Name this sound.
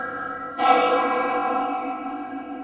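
church bell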